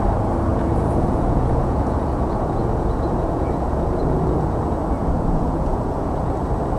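Steady low rumbling background noise with a faint hum, without distinct events.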